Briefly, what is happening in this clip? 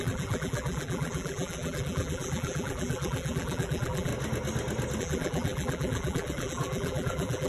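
Computerized embroidery machine stitching steadily, its needle running in a fast, even rhythm.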